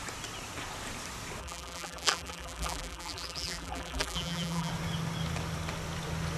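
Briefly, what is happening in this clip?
Duck eggs being picked up and set into a woven bamboo basket, with a few sharp clicks as eggs knock against each other.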